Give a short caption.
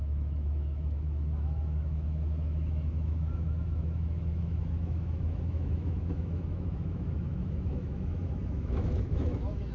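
Bus engine running steadily with a continuous low drone and road noise.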